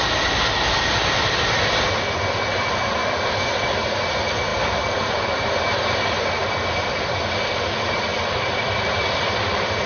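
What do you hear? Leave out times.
Antonov An-124's turbofan jet engines running close by as the aircraft rolls past: a loud steady roar with a high whine that sinks a little in pitch.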